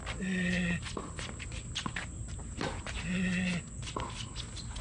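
Tennis ball struck with rackets in a hard-court rally: a sharp pop twice, about three seconds apart, with lighter taps in between. Each pop is followed about half a second later by a short, low, held pitched sound.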